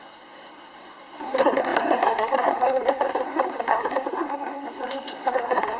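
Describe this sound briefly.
Plastic ball rolling round the circular track of a cat's ball-track toy as a kitten bats it, a continuous rolling rattle with a steady hum.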